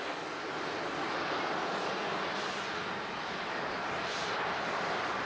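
Boeing 737-500's CFM56 turbofan engines running at low taxi thrust as the airliner rolls and turns onto the runway: a steady jet rush that slowly grows a little louder, with a faint high whine swelling briefly twice.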